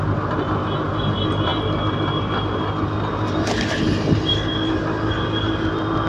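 Steady engine drone and road noise from inside a moving auto-rickshaw. Faint high squeaks come and go, and a short knock sounds a little past halfway.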